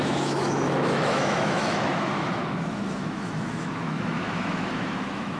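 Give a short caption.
A train moving past.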